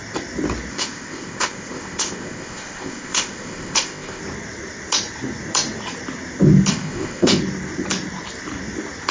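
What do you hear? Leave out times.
Close-miked chewing of chatpate, a crunchy spicy puffed-rice snack.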